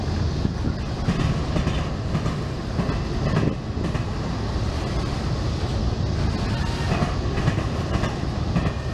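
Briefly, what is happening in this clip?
Norfolk Southern freight train's boxcars and autorack cars rolling past: the steady noise of steel wheels on the rails, with a run of clacks as the wheel trucks cross rail joints.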